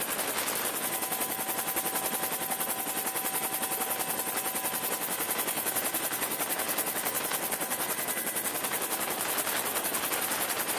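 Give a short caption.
Bell UH-1 "Huey" helicopter in flight, heard from aboard.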